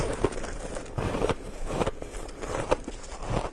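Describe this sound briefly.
Close-up crunching and chewing of packed shaved ice: a dense run of crisp crunches as lumps of it are bitten off and chewed.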